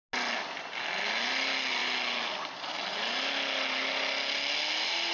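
Open-rail pulling tractor's engine revving hard, easing off briefly twice and then climbing and holding at high revs.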